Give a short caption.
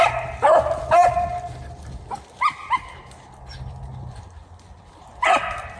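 Rabbit-hunting beagles baying on a rabbit's track.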